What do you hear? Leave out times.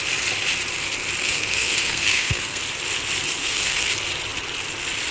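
Crinkling of thin plastic food-prep gloves and a soft rustle of flour as hands press and spread a seasoned flour mix over the petals of a cut onion, irregular and unbroken.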